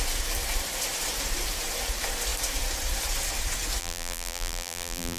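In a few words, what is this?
rain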